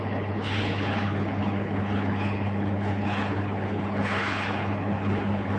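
Rolling mill machinery running: a steady low hum under a continuous noisy industrial din, which swells briefly about a second in, again past three seconds, and again past four seconds.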